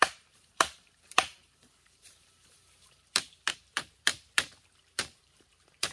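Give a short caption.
Sharp knocks of nails being hammered into bamboo fence slats and posts, coming in quick runs of several blows with short pauses between them.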